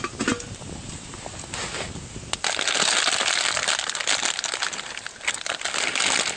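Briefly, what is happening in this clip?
Crinkling of a plastic instant-noodle packet being handled.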